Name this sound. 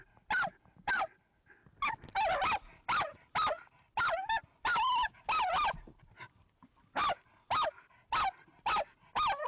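dog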